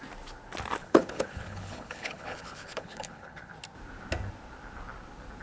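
Scattered clicks and knocks of small objects being handled, the sharpest about half a second in, over a faint steady chorus of frogs.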